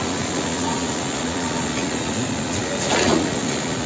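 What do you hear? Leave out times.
Concrete pump running steadily with a constant hum.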